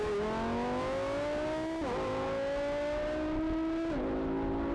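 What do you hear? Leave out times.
Twin-turbo 1,100 hp Lamborghini launching from a standstill.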